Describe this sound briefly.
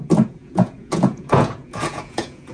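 Upturned ceramic bowls being moved about and set down on a tabletop: a run of separate knocks and clinks.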